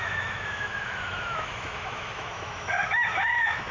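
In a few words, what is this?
rooster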